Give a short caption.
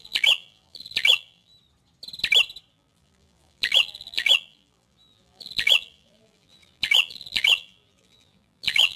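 Red-headed prenjak (prenjak kepala merah, a tailorbird) calling.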